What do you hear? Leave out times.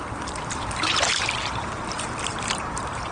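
Small river waves lapping and splashing against the shore in irregular slaps, a few of them louder.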